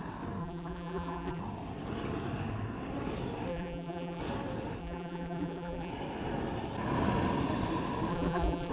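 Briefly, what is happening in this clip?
Sheen X300 paraffin flame gun burning with a steady jet sound, its pressurised fuel vaporising in the pre-heated coil, which means the gun is up to heat and ready to use.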